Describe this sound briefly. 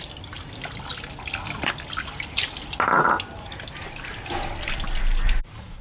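Water splashing and dripping onto a concrete floor as someone washes by hand, with scattered small knocks and clicks.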